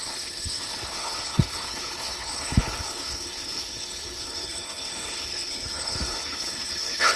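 Electric motor and gears of a scale RC rock crawler whining steadily as it creeps over rocks, with a few light knocks of tyres and chassis on stone and a louder scrape near the end.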